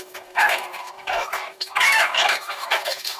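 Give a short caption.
A dog whining and yelping in many short calls, each falling in pitch, with faint clicks between them.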